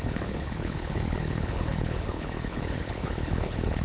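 Steady low room hum with a faint, constant high-pitched whine: the background noise of the hall's microphone and sound system, with no speech on the microphone.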